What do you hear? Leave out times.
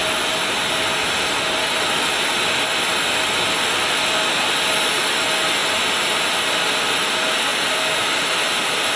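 Jet turbine engine running steadily: an even rush with a constant whine that does not change.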